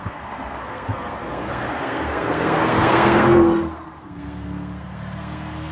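Audi SQ8's 4.0-litre twin-turbo V8 approaching and passing close by, its engine note and tyre noise growing louder to a peak about three seconds in. The sound then drops suddenly, leaving a steadier, more distant engine note.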